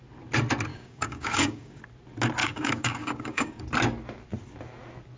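Plastic clicks and clacks of a cassette being loaded into a Yamaha KX-W232 double cassette deck, with a loud clack about four seconds in as the cassette door is pushed shut, and a click near the end as a transport button is pressed.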